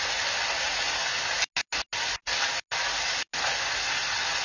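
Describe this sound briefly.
Food sizzling gently in a pan on a gas stove, a faint, steady frying hiss.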